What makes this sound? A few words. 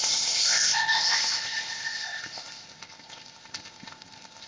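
hot pan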